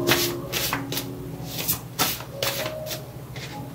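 A deck of oracle cards being shuffled by hand: a series of short, irregular rustling strokes.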